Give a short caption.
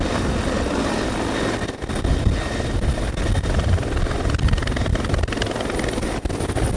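Fire-department helicopter flying low and coming in to land: a continuous, loud rotor and turbine noise.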